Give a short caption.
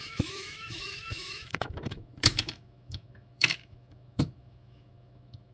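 Clicks, taps and light clatter of small plastic and metal smartphone parts and tools being handled and set down during disassembly.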